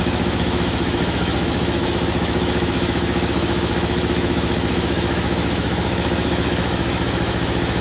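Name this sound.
engine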